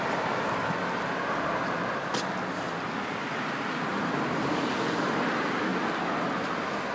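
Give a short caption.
Steady road-traffic noise of cars moving along a street.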